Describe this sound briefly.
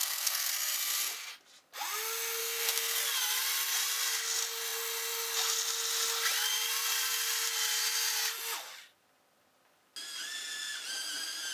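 Servo motors of a radio-controlled Bruder Cat excavator conversion (TowerPro MG995 servos) whining as they move the machine, the pitch shifting as the load changes.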